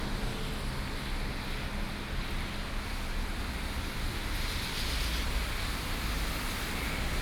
Taoyuan International Airport - in the Airport
in the Airport